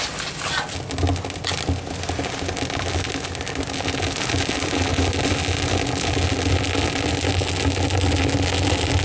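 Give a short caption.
Kindling fire of dry pine needles and twigs burning in a metal firebox.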